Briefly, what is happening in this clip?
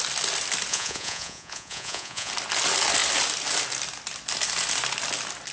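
Clear plastic bag full of Lego pieces being handled and pulled open by hand, crinkling on and off with short lulls.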